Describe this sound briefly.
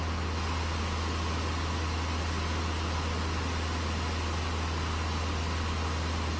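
Cessna 152's four-cylinder Lycoming O-235 engine and propeller running at a steady power setting: a loud, even, low drone that does not change.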